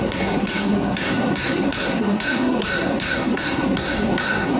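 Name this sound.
blacksmith hammer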